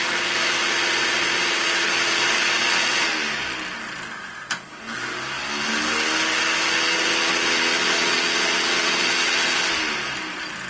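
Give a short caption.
A few sharp plastic clicks as the kit's snap-together parts are pressed into place.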